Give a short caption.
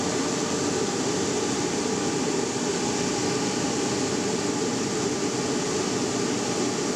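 Ring spinning frame running: spindles and drafting rollers making a steady, loud whir with no change in pitch or level.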